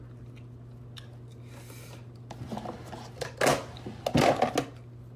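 A makeup brush and blush compact handled close to the microphone: soft brushing, then loud scrapes and knocks, the two loudest about three and a half and four and a half seconds in.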